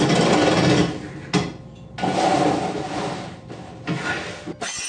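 Cordless circular saw cutting across a vinyl siding panel on a guided saw-table rail. It sounds in two runs, with a short break about one and a half seconds in.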